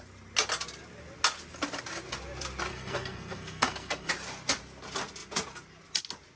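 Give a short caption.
Repeated clinks and knocks of gas-stove burner parts and a glass jar being handled and scrubbed.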